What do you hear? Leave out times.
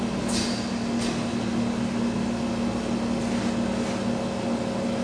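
Cooling fan of an old Dell Inspiron laptop running during power-on at the BIOS splash screen, a steady hum.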